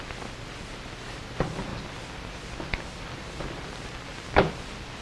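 Light knocks and clicks of jars and equipment handled on a table, the loudest knock about four and a half seconds in, over the low steady hum and hiss of an old recording.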